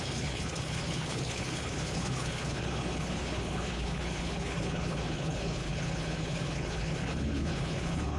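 Steady engine hum and tyre noise heard from inside the cab of a vehicle driving along a paved road.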